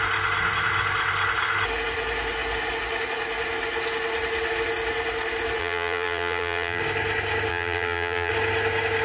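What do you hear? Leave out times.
Recorded idling sound of an SNCF BB 66000 diesel locomotive, played through small ESU SugarCube 15x11 mm loudspeakers on a model locomotive. It is a steady engine idle with a strong steady hum.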